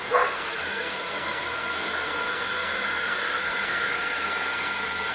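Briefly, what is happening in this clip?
Handheld hairdryer blowing steadily, with a dog barking over it in three bouts of short barks.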